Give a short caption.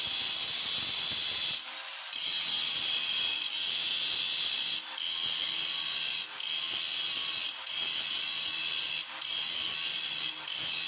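A handheld electric power tool grinding against a flat sign panel.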